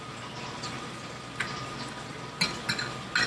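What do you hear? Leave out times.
Metal fork clicking and scraping against a plate in a string of short sharp clinks.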